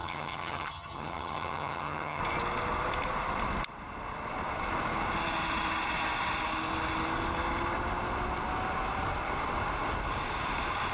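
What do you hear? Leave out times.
Wind rushing over the camera microphone and tyres rolling on gravel and asphalt as a Kellys Splash mountain bike coasts downhill, with faint wavering whines underneath.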